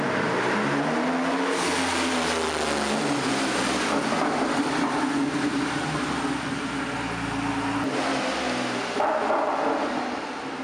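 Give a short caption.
The flat-six engine of a RUF Porsche 911 running and being revved as the car moves slowly through a concrete parking garage, its pitch rising and falling in repeated swells. The sound breaks off abruptly several times.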